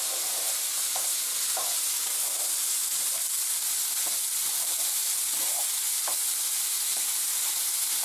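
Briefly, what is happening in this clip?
Chopped onion and red and green peppers sizzling as they sauté in hot olive oil in a frying pan.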